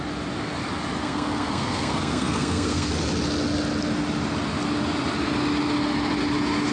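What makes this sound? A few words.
vehicle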